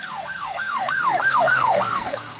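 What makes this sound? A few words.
siren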